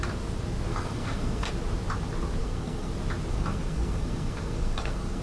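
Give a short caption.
Laptop keyboard typing: scattered, unevenly spaced key clicks from several people typing, over a steady low room hum.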